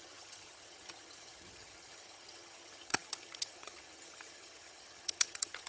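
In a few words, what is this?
foil wrapper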